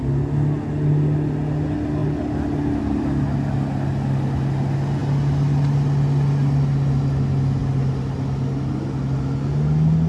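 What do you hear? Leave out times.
Jet ski engine running at speed, with water hiss underneath.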